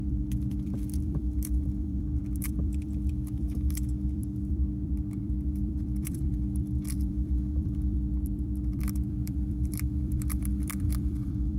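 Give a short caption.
Dwarf hamster nibbling and crunching dry food from a ceramic bowl.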